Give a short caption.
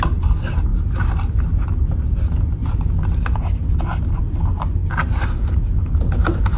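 Hard plastic pieces of a small Minion model-kit figure being handled: soft rubbing and scraping with scattered sharp clicks as parts are moved, pulled off and pressed back, over a steady low hum.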